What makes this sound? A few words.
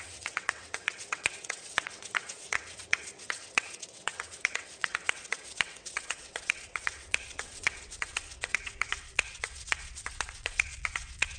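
soundtrack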